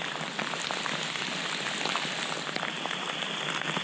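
Steady hiss with scattered light ticks and taps, an irregular rain-like patter, with a sharper tick a little before three seconds in.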